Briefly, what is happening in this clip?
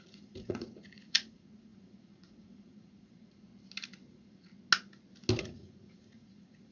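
A bar of dry soap being cut with a utility knife blade: irregular sharp crackles and snaps as pieces crack off, about a dozen over the stretch, with quiet between them.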